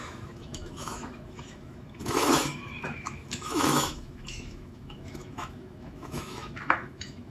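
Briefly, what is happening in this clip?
Eating sounds at a mukbang table: chewing of spicy noodles and rice cakes.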